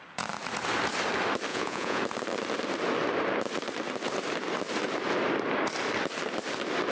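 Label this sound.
fireworks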